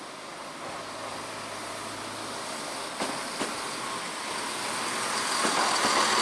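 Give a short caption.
ScotRail Class 170 Turbostar diesel multiple unit approaching and running along the platform past the camera.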